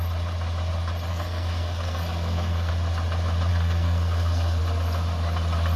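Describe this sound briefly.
Heavy diesel engine of earthmoving machinery running steadily.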